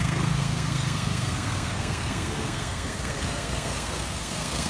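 Motor vehicle engines running close by in a flooded street, over a steady noisy wash. A low engine hum is strongest in the first second and a half.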